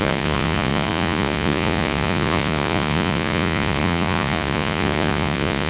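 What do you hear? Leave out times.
Steady noise of printing-shop machinery running: an unchanging blower-like rush with a low hum and a faint high-pitched whine.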